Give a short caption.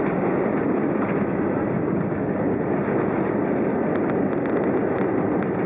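Airbus A320 cabin noise on final approach: steady engine and airflow noise beside the wing-mounted engine, with a faint hum.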